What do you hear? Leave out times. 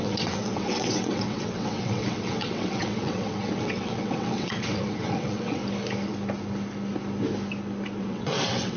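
Scattered clinks of a metal spoon against a ceramic plate and occasional crunches of a crisp cracker being bitten and chewed, over a steady low hum.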